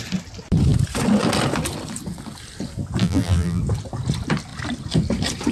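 Background noise aboard a fishing boat at sea: an uneven wash of water and wind with a few scattered short knocks and clicks.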